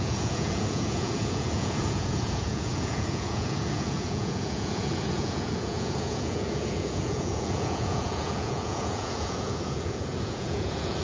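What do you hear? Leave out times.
Boeing 737 twin-jet's turbofan engines running as it taxis.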